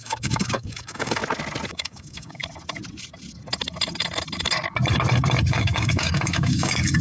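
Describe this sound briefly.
Mechanic's tools at work on a car engine.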